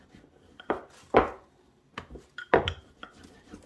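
Wooden rolling pin rolled and pressed over a slice of white sandwich bread on a worktop: several soft knocks and rubs, the loudest about one and a half seconds in.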